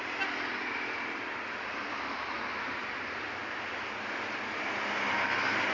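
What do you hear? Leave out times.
Road traffic on a busy highway: motorcycles, scooters and cars passing in a steady stream, growing louder as vehicles go by close.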